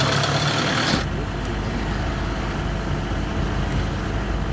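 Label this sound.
truck engine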